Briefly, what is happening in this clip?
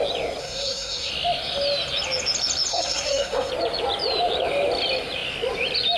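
Morning chorus of many songbirds chirping and singing at once.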